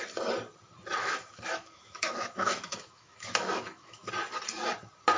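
A spatula scraping and stirring through thick porridge in a coated pan, in repeated strokes about two a second. The porridge has cooked down thick.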